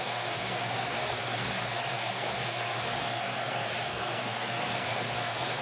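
Four-engine LC-130 Hercules turboprops running steadily on the ground: a loud, even rush of noise with a constant hum and a steady droning tone.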